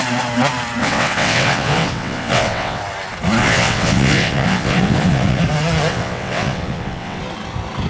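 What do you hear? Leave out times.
Motocross bike engines revving up and down, the pitch climbing and dropping again and again as the bikes ride through the gears.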